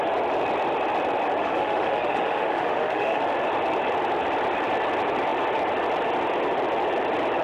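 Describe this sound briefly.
Broad Street Line subway car running at speed, heard from inside the car: a loud, steady rush of wheels on rail, with a faint high whine coming and going.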